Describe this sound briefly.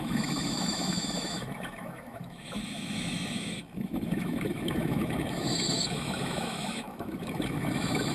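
Scuba regulator breathing, heard underwater through a GoPro housing.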